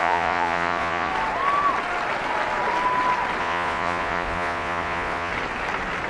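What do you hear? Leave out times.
Theatre audience applauding steadily.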